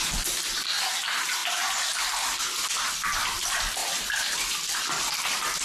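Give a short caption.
Water trickling and splashing in an old mine tunnel, mixed with many small clicks and knocks of footsteps on the wet rock and gravel floor.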